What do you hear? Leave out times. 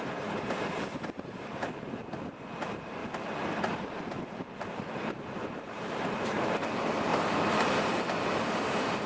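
Piling drill rig running steadily as its auger bores into sandy ground, a dense, constant machine rumble and rattle.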